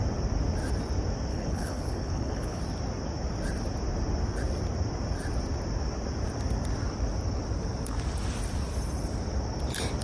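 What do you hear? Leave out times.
Steady high-pitched insect chorus over a low, even rushing noise.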